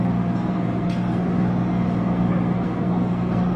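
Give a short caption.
A large truck engine running steadily with a constant low hum, typical of fire apparatus running at a fire scene.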